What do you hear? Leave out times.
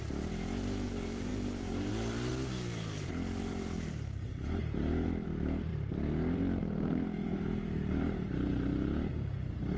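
Off-road trail motorcycle engine running under varying throttle.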